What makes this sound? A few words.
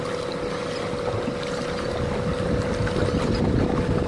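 wind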